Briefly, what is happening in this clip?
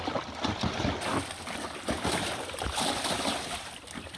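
Large fish splashing and thrashing in a shallow, tarp-lined tank of water.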